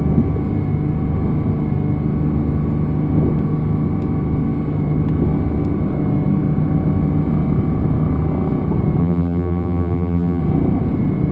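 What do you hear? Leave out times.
Motorboat engine running at a steady speed under way: a constant low drone with steady humming tones, unchanging throughout.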